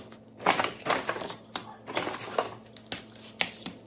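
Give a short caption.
Plastic packaging crinkling and small items clicking and knocking as a cupboard is cleared and restocked.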